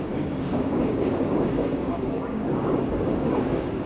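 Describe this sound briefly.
JR West 117 series electric train moving slowly along a station platform: a steady rumble with repeated wheel clatter.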